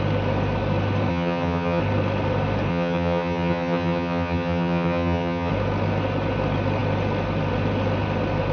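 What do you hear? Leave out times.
Aquarium pump running with a steady, unchanging low hum.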